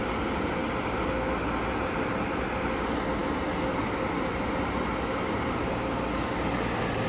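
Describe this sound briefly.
Automatic car wash dryer blowers running: a steady, loud rush of air with a constant hum.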